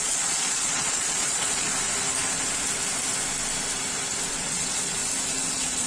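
Freshly washed shredded potato deep-frying in hot oil in a wok: a loud, dense sizzle from the water on the strands boiling off, easing slightly over the seconds.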